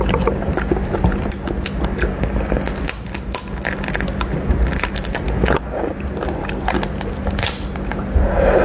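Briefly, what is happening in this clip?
Shell of a raw slipper lobster being bitten and pulled apart by hand: a run of irregular sharp cracks, crunches and crackles, with close-up chewing and sucking.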